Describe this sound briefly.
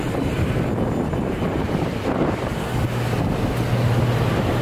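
Wind buffeting the microphone over a steady low hum of jet airliners on an airport apron.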